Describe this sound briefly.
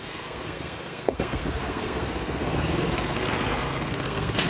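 Seashore ambience: wind on the microphone and small waves lapping.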